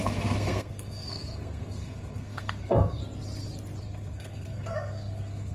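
Rice bubbling in water in a large cooking pot, cut off suddenly after about a second and a half. Then two sharp knocks about three seconds apart on the cloth-sealed lid of a big aluminium deg, the second as a concrete weight is set down on it.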